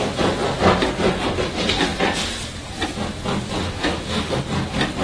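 Soft, irregular taps, clicks and scrapes of hands making a sandwich at a kitchen counter, a few small knocks a second.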